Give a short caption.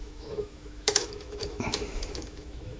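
Quick, irregular metal-on-metal clicking as a small tool holder is handled and screwed into the tailstock of a mini cast bead lathe.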